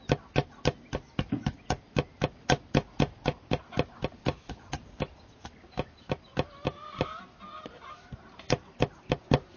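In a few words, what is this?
knife chopping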